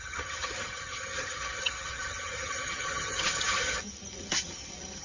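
Wood fire burning in a stove's firebox: a steady hiss with a few small crackles. About four seconds in it gives way to faint children's voices and one sharp, loud snap, the loudest sound here.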